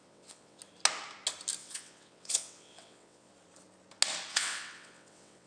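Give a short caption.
Hands handling the plastic chassis and cables of a partly disassembled HP Pavilion laptop: scattered clicks, taps and rustles, with a few louder clacks.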